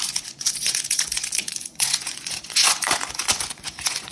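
A Topps baseball-card pack wrapper being torn open and crumpled: irregular crinkling and crackling, loudest about three seconds in.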